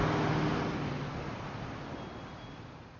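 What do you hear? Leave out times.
Grumman E-2 Hawkeye's two Allison T56 turboprop engines and propellers droning as it flies past.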